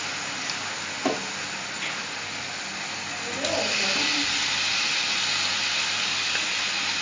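Raw mutton pieces sizzling in hot oil and fried onion-mint masala in a kadai, a steady hiss that grows a little louder about three and a half seconds in as the meat goes into the pan.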